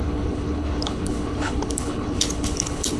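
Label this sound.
plastic container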